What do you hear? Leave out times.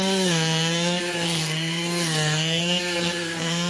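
Brush cutter engine running at high revs while mowing thick brachiaria grass, its pitch wavering up and down as the cutting head bites into the grass.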